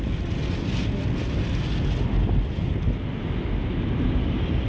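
Steady low rumble of engine and road noise heard from inside the cabin of a moving car.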